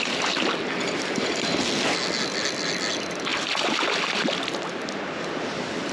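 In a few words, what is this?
fish splashing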